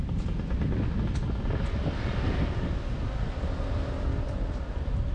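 Wind rumbling on the microphone, with a passing motor vehicle's engine swelling and fading about halfway through.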